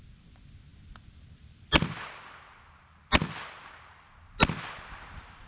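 Three shots from an H&R 922 .22 revolver firing CCI .22 Short rounds, about a second and a half apart, each sharp crack followed by a short echo.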